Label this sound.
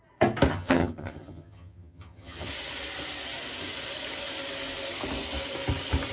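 water tap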